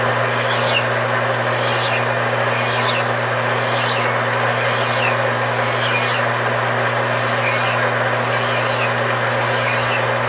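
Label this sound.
file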